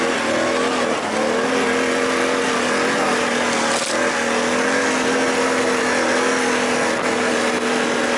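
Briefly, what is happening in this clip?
Can-Am ATV engine running steadily under way on a trail.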